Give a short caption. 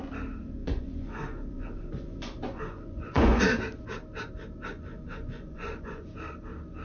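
A man panting heavily, short repeated breaths.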